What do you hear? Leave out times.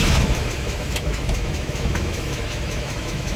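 A few light clicks.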